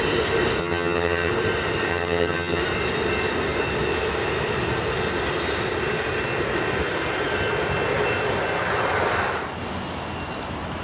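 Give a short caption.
Amtrak Superliner passenger cars rolling past on street-running track: steady wheel-and-rail noise with a faint high squeal of wheels on the rails.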